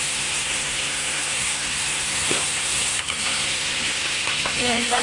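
Oil sizzling steadily in a kadhai as fish fries in masala on a gas stove, with a couple of light clicks a little past halfway.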